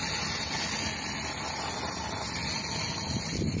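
Steady rush of a strong stream of water pouring and splashing onto wet tiles.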